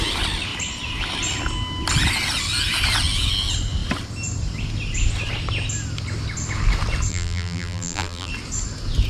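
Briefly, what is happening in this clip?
Birds chirping and calling in woodland over a steady low rumble, with scattered short clicks and taps.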